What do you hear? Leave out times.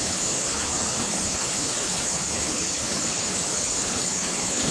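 Steady, loud hiss of foundry noise while molten stainless steel is poured into sand moulds.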